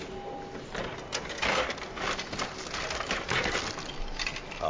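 Snack vending machine dispensing: a few sharp knocks and clunks as the packaged waffle drops into the delivery bin and the plastic retrieval flap is pushed open, two of them louder than the rest.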